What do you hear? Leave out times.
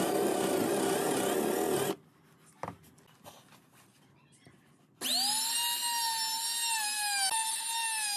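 Cordless drill boring a hole through a wooden gear blank in two loud bursts.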